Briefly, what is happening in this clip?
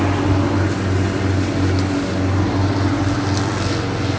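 Petrol lawn mower's Briggs & Stratton four-stroke engine running steadily under mowing load, a continuous engine hum.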